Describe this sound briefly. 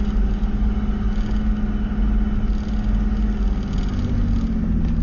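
Mercedes G-Class engine running as the vehicle drives along a sandy track, with heavy wind rumble on a bonnet-mounted camera.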